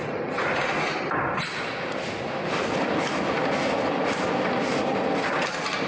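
Old Tangye stationary petroleum engine running steadily, a rhythmic mechanical clatter of about three beats a second, with two sharper clicks.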